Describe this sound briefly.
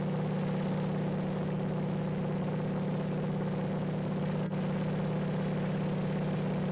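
Steady drone of a de Havilland Beaver floatplane's engine and propeller in flight, heard from inside the cabin.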